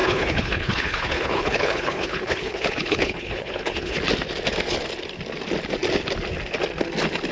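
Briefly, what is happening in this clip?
Gravel bike rolling fast down a rough gravel track: the tyres crunch over loose stones and the bike rattles with many small clicks and knocks, over a dense steady rushing noise.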